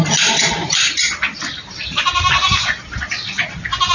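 A goat bleats once, briefly, a little past the middle, while hand shears snip several times through long goat hair in the first second or so.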